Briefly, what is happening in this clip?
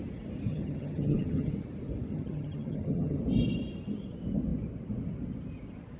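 Rolling thunder.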